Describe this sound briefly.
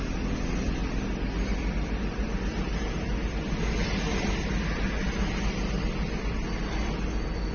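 Engine and road noise heard from inside a moving vehicle in city traffic: a steady low rumble, with a couple of short high tones from outside.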